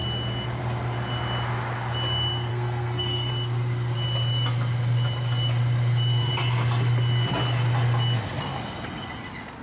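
Electric gate operator's motor running with a steady hum while a warning beeper repeats short high beeps about every half-second. Near the end there are a couple of clunks, then the motor cuts off and the beeping stops.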